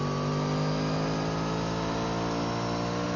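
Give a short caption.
Yamaha MT-10's crossplane inline-four engine pulling at speed, with wind rush.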